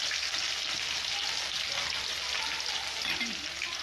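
Chopped garlic frying in hot oil in a kadai: a steady sizzle with fine crackling.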